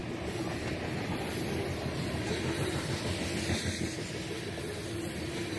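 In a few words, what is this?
freight train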